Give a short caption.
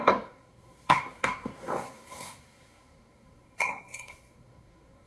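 Measuring cups knocking and clinking against a large glass canister as white sugar is scooped out and measured.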